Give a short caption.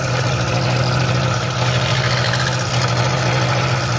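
Scroll saw running steadily, its fine reciprocating blade cutting through thin wood, with a constant low motor hum that dips briefly a few times.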